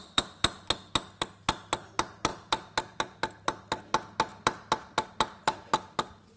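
Light, rapid hammer taps on the thermostat housing of a Mercedes M130 six-cylinder engine, about four a second, each with a short metallic ring, working the corroded housing loose from its gasket and studs on the cylinder head. The tapping stops shortly before the end.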